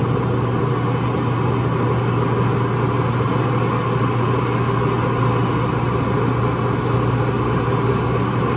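Steady hiss of a MAP gas torch flame over a steady hum from a Hardinge collet lathe turning on low speed. The torch is heating a shrink-fit tool holder to expand it and release the endmill.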